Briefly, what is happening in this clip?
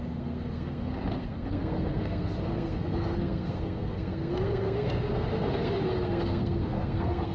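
Lifted Nissan SUV's engine pulling up a steep, loose dirt hill.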